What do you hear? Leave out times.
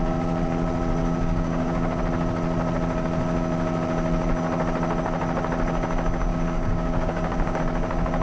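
Helicopter rotor and turbine running steadily, heard from on board: a fast, even chop of the blades under a constant whine.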